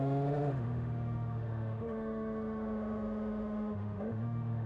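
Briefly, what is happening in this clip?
Yamaha MT-09's inline three-cylinder engine through an Akrapovic titanium Racing Line exhaust, on the move.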